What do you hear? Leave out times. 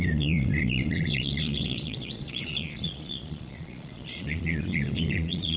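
Several songbirds chirping and trilling over a low, uneven rumble of wind on the microphone.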